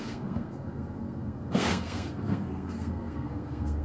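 Soft rustling of a cloth towel being handled and shifted around a patient's feet, a few brief rustles with the loudest about two seconds in, over a low steady hum.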